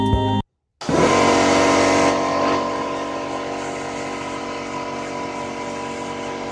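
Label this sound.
air compressor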